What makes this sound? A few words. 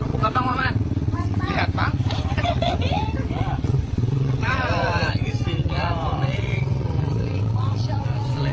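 engine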